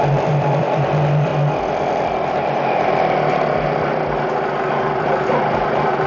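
Small Chinese two-stroke portable generator engine running steadily, with a strong low hum from the engine, loudest in the first couple of seconds.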